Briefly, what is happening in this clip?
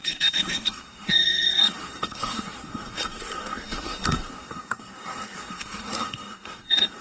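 Handheld metal-detecting pinpointer probing a dug hole and sounding off on a metal target.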